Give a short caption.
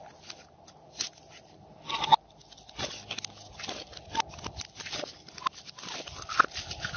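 Hands working slime and a thin plastic bottle: irregular sticky clicks and crackles of stretched and squeezed slime mixed with plastic crinkling.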